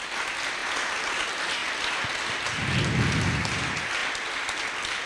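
Large audience applauding, a steady patter of many hands clapping that swells slightly in the middle and thins out near the end.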